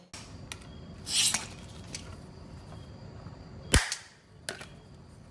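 Copper-clad circuit board being broken by hand: a few light clicks and a brief scrape, then one sharp crack about three and a half seconds in as a strip snaps off.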